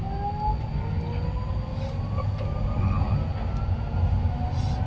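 Subway train running through a tunnel, heard inside the car: a steady low rumble of wheels on rails with thin electric motor whines rising slowly in pitch as the train picks up speed.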